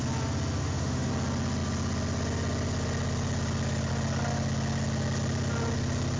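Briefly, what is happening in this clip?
Engine of a small ride-on double-drum road roller running steadily as it drives over a print bed.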